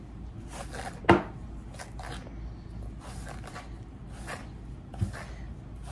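A hairbrush drawn through long hair in repeated rasping strokes, about one or two a second. A sharp knock about one and a half seconds in, and a lighter one near the end.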